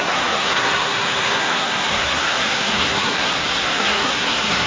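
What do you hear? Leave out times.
Small mountain creek cascading over rocks.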